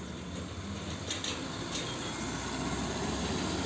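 Hino Dutro fuel tanker truck's diesel engine running as it drives past, with tyre and road noise. It gets a little louder toward the end as the truck comes alongside.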